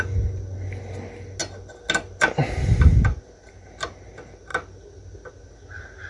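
Case Ingersoll tractor's steel travel-control lever rod clicking and knocking in the worn pivot hole of its metal bracket as it is rocked back and forth, with a scraping rustle about two and a half seconds in. The irregular clicks are the slop from the worn hole, play that makes the tractor's forward and reverse travel jumpy.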